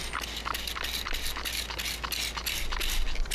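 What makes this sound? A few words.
spray bottle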